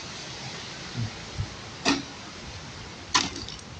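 A few knocks over a steady hiss, with two sharper ones about two seconds in and just after three seconds: blows on a burnt-out, rusted microwave being beaten apart.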